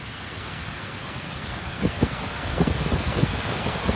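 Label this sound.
car splashing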